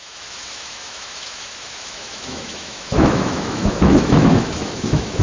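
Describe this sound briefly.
Rain and thunder: steady rain fades in.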